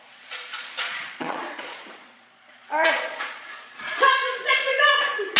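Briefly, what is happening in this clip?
Boys' voices shouting and talking unintelligibly, broken by sharp knocks of hockey sticks on a ball and hard floor.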